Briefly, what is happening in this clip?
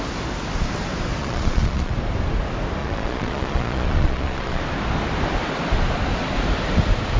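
Ocean surf breaking and washing on a beach.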